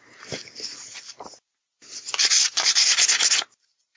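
Dry, scratchy rubbing against a varnished watercolor-paper bracelet piece. It starts with faint light scuffs, then after a short pause comes a denser run of fine scratchy strokes lasting about a second and a half.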